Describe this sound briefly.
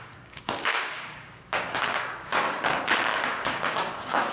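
Sheets of bubble wrap popping under a person's weight.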